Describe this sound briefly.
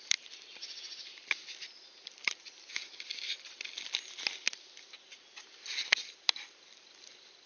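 Irregular small ticks and crackles of soil crumbs and spruce needles being scraped as a bumblebee digs into the forest floor, with a light hiss and a few louder bursts of rustling.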